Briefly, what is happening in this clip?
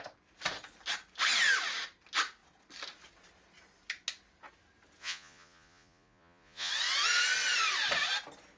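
Cordless drill working into a wooden board on a wall, run in short bursts of whirring with rapid trigger pulses.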